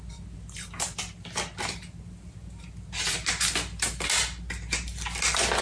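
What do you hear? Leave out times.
Heat-shrunk plastic wrap and sublimation paper being peeled and pulled off a hot stainless steel mason jar by gloved hands. It makes crinkling and crackling in two spells.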